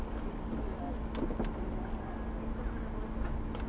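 Steady low outdoor rumble with a faint even hum underneath, and a few light clicks from a phone being handled and tilted.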